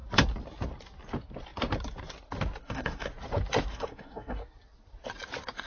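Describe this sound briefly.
Plastic center-console trim panels of a 2003 Toyota Land Cruiser 120 being bent up and worked loose by hand, giving a string of clicks, knocks and rattles.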